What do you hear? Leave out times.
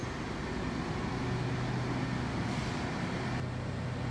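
SRT Red Line electric commuter train running slowly along the platform and coming to a stop, with a steady low hum throughout.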